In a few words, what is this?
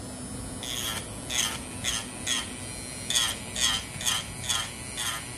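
electric nail file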